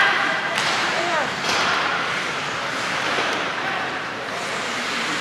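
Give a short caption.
Ice hockey game sounds.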